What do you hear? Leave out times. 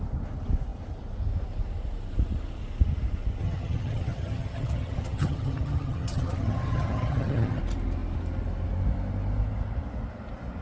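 An SUV comes up from behind and passes close on a narrow paved path.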